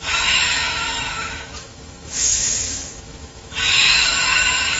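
A woman's deep, audible breathing while she holds a standing yoga side stretch. Two long breaths are separated by a shorter, higher, hissing breath about two and a half seconds in.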